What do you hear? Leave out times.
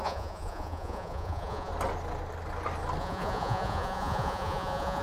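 Kubota L4708 tractor's 47-horsepower diesel engine running steadily under load as it pulls a disc plough through the soil.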